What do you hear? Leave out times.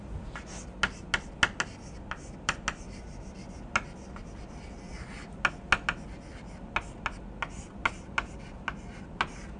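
Chalk writing on a chalkboard: irregular short taps and scratches as each letter is stroked out.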